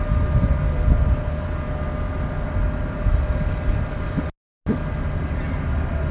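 Steady outdoor mechanical hum over a low rumble, such as an idling engine, traffic or a building's machinery. The sound cuts out completely for a moment about two-thirds of the way through.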